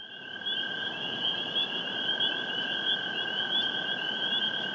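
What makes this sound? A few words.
ambient sound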